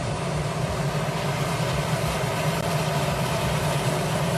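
Single-engine turboprop airplane's engine running steadily: a constant turbine whoosh and hiss over a low, even drone, with no rise or fall in pitch.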